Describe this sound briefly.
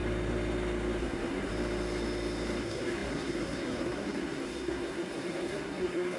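Bench grinder wheel running steadily while a small knurled steel part is held against it, brushing rust off the metal.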